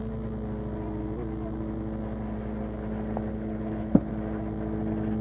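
A steady low hum with several pitched tones. A single sharp knock comes about three and a half seconds in.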